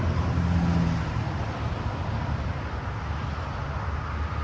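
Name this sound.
traffic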